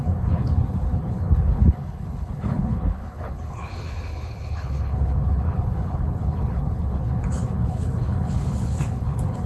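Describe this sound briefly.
Old engine oil draining in a steady stream from the oil pan's drain hole into a plastic drain pan: a faint, even pouring noise. A few clicks and knocks of tools being handled break in.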